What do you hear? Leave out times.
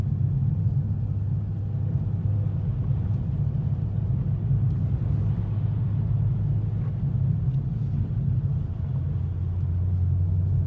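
Steady low rumble inside a moving car's cabin: engine and tyre noise while driving on a snow-covered road.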